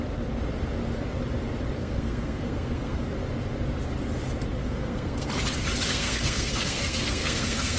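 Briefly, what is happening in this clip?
Low steady hum of kitchen machinery.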